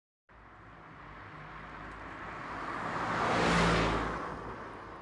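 A motor vehicle passing close by: engine and road noise swell to a peak about three and a half seconds in, then ease off. The sound starts and stops abruptly at the clip's edits.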